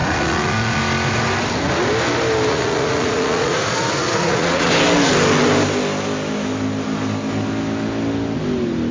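Two nostalgia pro stock drag cars' V8 engines revving at the starting line, then launching at full throttle with the loudest burst about four seconds in. The engine note then drops in pitch as the cars pull away down the track.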